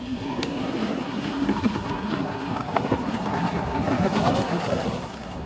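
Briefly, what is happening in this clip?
Aston Martin DBX's twin-turbo V8 engine pulling the SUV up a steep dirt track, with tyres on loose ground and scattered clicks of stones.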